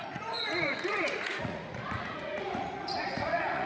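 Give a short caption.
Basketball game in a gym: the ball bouncing on the hardwood, sneakers squeaking in short repeated chirps, and indistinct voices from players and spectators, all echoing in the hall.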